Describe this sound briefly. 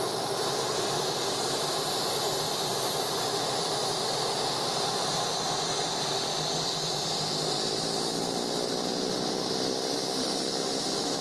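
Pilatus PC-12's single Pratt & Whitney PT6A turboprop running as the aircraft taxis.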